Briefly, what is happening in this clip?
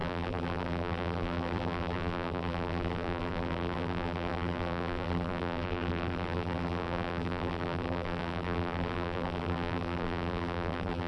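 5-inch FPV quadcopter in flight, heard through its onboard camera's microphone: a steady loud rush of propeller wash and air over the mic, with a faint steady motor tone underneath.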